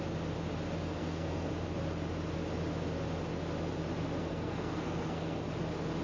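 Diesel railcar engines running with a steady low drone that holds the same pitch throughout.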